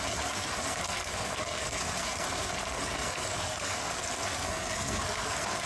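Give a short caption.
Semi-gravy mutton curry bubbling and simmering in a large pan, a steady hiss of bubbling liquid, with a few light knocks.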